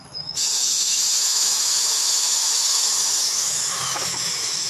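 Electric drill with a twist bit boring a hole into a wooden strip: it starts abruptly about half a second in and runs as a steady, high, hissing whir.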